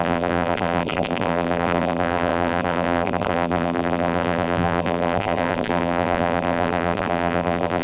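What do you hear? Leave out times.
Steady machine hum with several even tones, dotted with scattered light clicks and taps.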